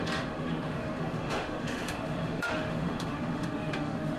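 Clinks and knocks of a metal spoon against stainless steel pans while pork fat is spooned off a roast, the sharpest clink about two and a half seconds in, over a steady kitchen hum.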